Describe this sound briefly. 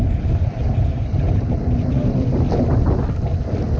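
Strong wind buffeting the microphone in a steady, loud rumble, over water rushing and splashing along the hull of a one-person outrigger canoe running downwind on swells.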